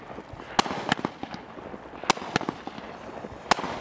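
Dominator Air Aid aerial firework firing shot after shot: five sharp bangs, falling roughly in pairs about a second and a half apart, with crackling and fizzing between them.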